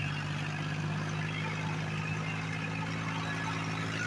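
Diesel tractor engine running at a steady pitch, heard from the driver's seat, while the tractor drags a soil-leveling blade through sandy field soil.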